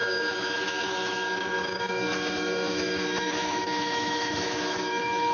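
Several truck air horns blasting at once, held steady and overlapping into a loud, sustained chord of different pitches. The sound grows a little louder near the end.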